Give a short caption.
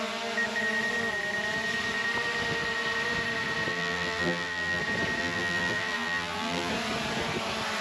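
Small folding quadcopter drone's propellers whining as it hovers in close, the pitch wavering as it manoeuvres.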